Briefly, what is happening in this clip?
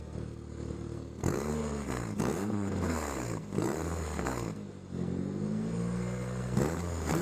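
Exhaust of a 1993 Mitsubishi Colt 1.3 four-cylinder engine, heard at the tip of its aftermarket Mugen-style sport muffler.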